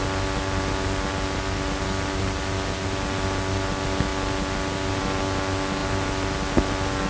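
Steady hum and hiss of an old film soundtrack, with two faint clicks, about four seconds in and again near the end.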